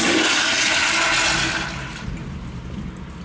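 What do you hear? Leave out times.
Tankless commercial toilet's flushometer valve flushing.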